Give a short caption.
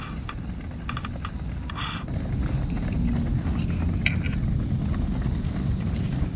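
A brown-tabby-and-white cat purring steadily as it is stroked.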